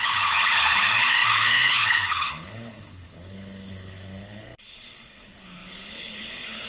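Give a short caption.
Drift car's engine revving up and down while its tyres squeal as it slides sideways.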